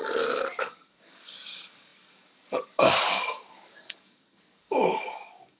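A man making several loud, throaty vocal bursts without words, each under a second long, with short pauses between; the sound is of the belch or guttural kind rather than speech.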